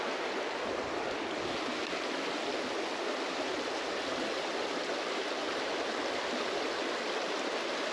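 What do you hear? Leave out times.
A small creek running steadily, an even, continuous rush of water.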